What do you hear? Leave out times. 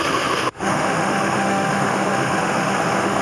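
Ford 6.0 PowerStroke V8 turbodiesel running at high idle on a cold start, a steady diesel clatter and drone.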